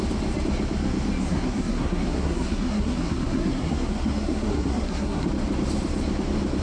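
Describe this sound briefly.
Caterpillar C13 ACERT diesel engine of a 2009 NABI 416.15 (40-SFW) transit bus, heard from the rear seat inside the bus, running with a steady low drone.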